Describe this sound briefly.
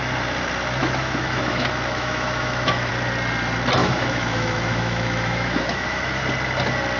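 A Kobelco SK03 excavator's diesel engine running steadily while the machine works its bucket through rubble and roots. A few sharp knocks and clunks sound over it.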